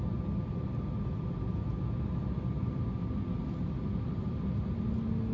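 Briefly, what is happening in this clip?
Steady in-flight cabin rumble of an Embraer E175 on approach, its wing-mounted GE CF34-8E turbofans running evenly, with a faint steady whine over the low rumble.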